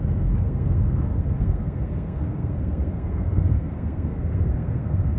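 Steady low rumble of a car driving, heard from inside the cabin, with a faint click about half a second in.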